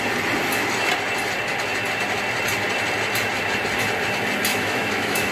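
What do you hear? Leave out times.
Belt-driven metal lathe running steadily while a screw thread is cut along a metal rod.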